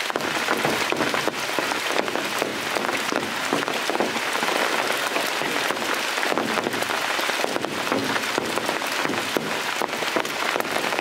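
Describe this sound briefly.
Steady rain falling: an even hiss of many fine drop impacts that neither builds nor fades.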